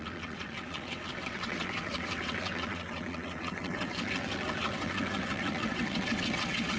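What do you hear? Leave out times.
Two ALCO WDM3A diesel-electric locomotives working hard under load, their 16-cylinder engines chugging with a fast, rough pulse that grows steadily louder as they approach.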